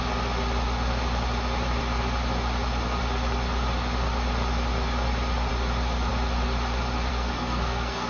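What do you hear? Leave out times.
Whirlpool Duet Steam front-load washing machine in its spin cycle at the maximum 1300 RPM spin speed: a steady hum and whir of the fast-spinning drum.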